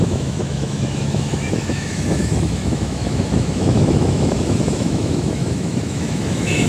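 Road traffic noise with vehicle engines rumbling and wind buffeting the microphone.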